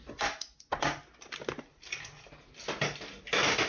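Hands rummaging among small plastic items in a storage case: sharp clicks about half a second and a second in, then clattering rattles near the end.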